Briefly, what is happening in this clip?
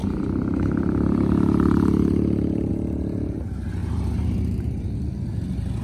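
Several motorcycle engines running as bikes ride slowly past at close range, one after another.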